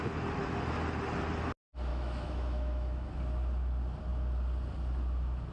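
Fishing boat's engine running at speed with wind and rushing water, a steady low drone that swells and dips slightly about once a second. The sound drops out for an instant about two seconds in.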